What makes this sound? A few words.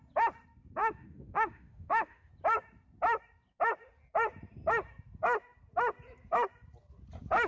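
dog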